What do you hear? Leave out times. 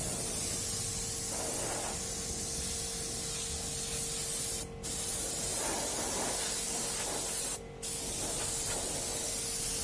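Compressed-air spray gun hissing steadily as it sprays paint onto a truck body.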